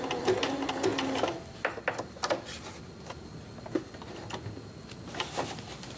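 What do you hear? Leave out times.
Electric sewing machine stitching a narrow, dense zigzag around an appliqué in short runs, stopping and starting several times. Sharp clicks and knocks come in the pauses between runs.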